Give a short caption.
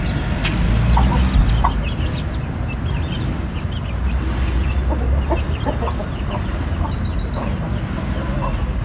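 A flock of young Aseel chickens clucking and peeping, with many short calls scattered throughout over a steady low background rumble.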